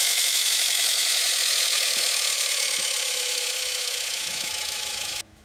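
A 5 hp Century Electric single-phase repulsion-start motor running, heard as a loud, steady hiss with a faint hum underneath, slowly getting quieter. It cuts off abruptly about five and a half seconds in.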